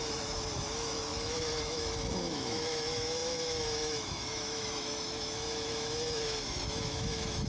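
Parrot Anafi quadcopter hovering close by, its propellers giving a steady whine that wavers slightly in pitch as it holds position against strong wind. Wind buffets the microphone with low rumbles, gustier near the end.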